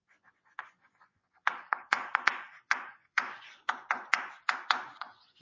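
Chalk writing on a blackboard: a quick series of sharp taps with short scratchy strokes in between, starting a little under two seconds in.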